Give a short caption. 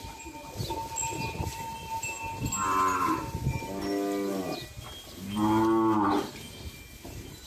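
Kankrej cattle mooing.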